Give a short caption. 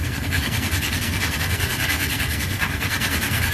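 Graphite pencil shading on drawing paper: a faint, steady scratchy rubbing that breaks off briefly a few times as the pencil lifts.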